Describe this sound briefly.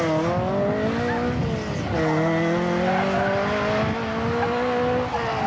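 Ford Sierra RS Cosworth rally car's engine revving hard as it approaches at full throttle.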